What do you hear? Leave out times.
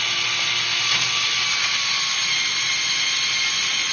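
Lego Technic 8258 crane truck's electric motor and plastic gear train whirring steadily as they drive the crane, whose gearing is modified to a lower ratio.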